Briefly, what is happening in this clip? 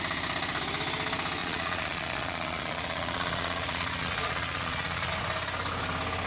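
Diesel two-wheel walking tractor, a 12-horsepower machine, running steadily with an even chug while it drives forward in low gear, pulling a cart of gravel.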